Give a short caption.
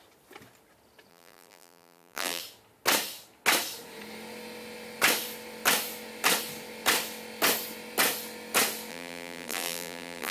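Pneumatic nail gun driving nails into a 3/4-inch poplar plywood sill.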